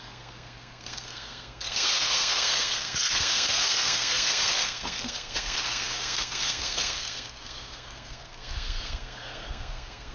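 Rustling and handling noise, loudest for about three seconds starting one and a half seconds in, then lighter rustling and a few low thumps near the end as a small laptop desk is picked up and moved.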